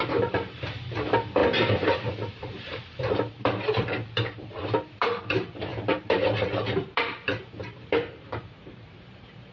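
Metal spatula scraping and clanking against a steel wok while stirring a thick mixture, in irregular strokes that thin out in the last second or so.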